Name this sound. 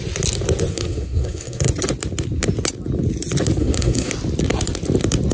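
boiling water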